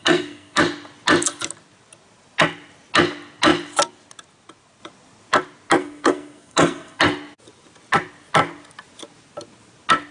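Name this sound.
hammer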